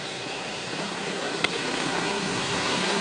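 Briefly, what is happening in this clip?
A car passing by.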